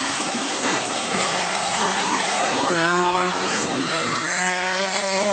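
Engines of several off-road racing buggies running hard at once, their pitches rising and falling separately as the drivers rev and shift around the dirt track.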